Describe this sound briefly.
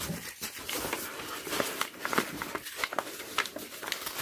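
Brown packing paper crinkling and tearing as it is pulled off the red-painted steel tubes and brackets of a Pittsburgh portable tire changer. The metal parts clink and knock against each other.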